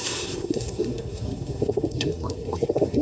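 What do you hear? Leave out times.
Domestic pigeons cooing in short, low, throbbing phrases.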